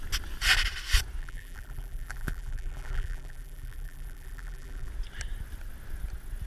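Wind rumbling on a GoPro camera's mic as a snowboard rides through powder, with a faint hiss of snow under the board. About half a second in there is a brief, louder hiss lasting half a second, and a couple of short ticks come later.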